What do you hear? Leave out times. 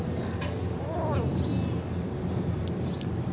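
Kitten eating raw chicken and giving several cries that waver in pitch, over a steady stream of rapid high bird chirps.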